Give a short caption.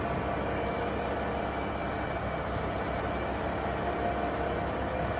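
Fendt 828 Vario tractor running steadily under load as it pulls a working muck spreader across a field, a constant low rumble with several steady held tones over it.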